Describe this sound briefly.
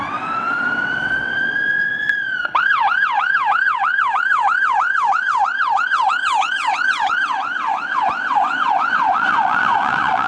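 Sirens of fire rescue trucks responding: a fast, rapidly repeating yelp.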